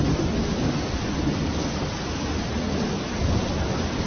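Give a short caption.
Steady rain with rolls of thunder.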